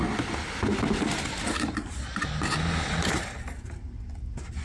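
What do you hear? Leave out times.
Cardboard box of a sous vide cooker being opened and its packaging handled.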